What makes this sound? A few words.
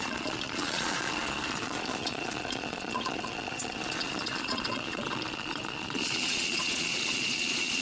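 faucet water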